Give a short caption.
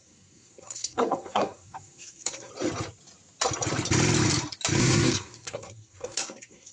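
Metal parts of a two-stroke brush cutter engine clicking, knocking and clattering as they are handled and fitted together during reassembly, with a few louder, longer bursts of clatter. The engine is not running.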